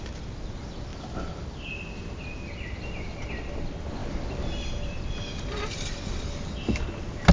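Wild turkeys calling close by, short runs of stepping yelps and clucks repeated every second or two. About three-quarters of the way through, two loud low thumps of movement in the blind as the compound bow is drawn.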